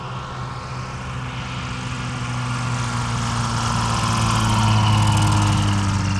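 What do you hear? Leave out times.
Ultralight aircraft engine and propeller getting louder as the plane taxis closer.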